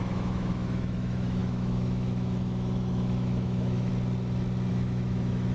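Cessna 182's piston engine and propeller droning steadily at climb power, heard from inside the cabin.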